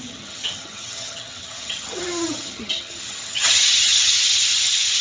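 A steady, loud hiss starts about two-thirds of the way in and holds to the end, after a brief faint vocal sound.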